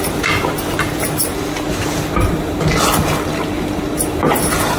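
Wooden spatula knocking on the pan a few times while sauce-coated penne is stirred, with a faint steady hum underneath.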